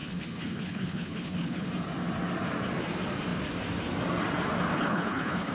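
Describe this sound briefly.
Hayabusa-class missile boat Umitaka under way at speed, its gas turbines giving a steady low drone.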